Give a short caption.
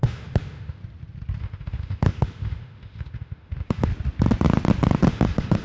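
Fireworks display: aerial shells bursting with single sharp bangs, building into a dense barrage of rapid bangs and crackling.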